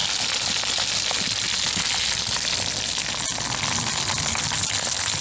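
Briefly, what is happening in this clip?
Bacon and a beef burger sizzling in hot fat in a pan.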